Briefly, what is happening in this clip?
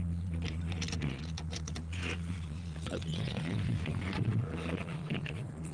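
Scattered clicks, taps and knocks of an RVLock keyless handle's plastic and metal parts being handled and fitted into an RV cargo-bay door, over a steady low hum.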